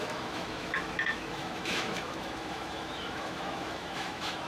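Metal kitchenware clinking: three light, ringing clinks in quick succession about a second in, over steady background noise.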